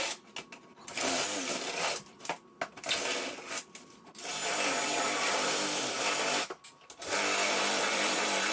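DeWalt 20-volt cordless drill running on screws in bursts, taking down a microwave mounting plate: three short spurts, then two longer runs of about two seconds each with a brief stop between them.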